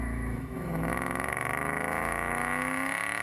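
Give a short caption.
Ford Mustang Mach 1's 4.6-litre DOHC V8 through SLP long-tube headers, a BBK catted H-pipe and an SLP Loudmouth II cat-back, heard right at the tailpipe while driving.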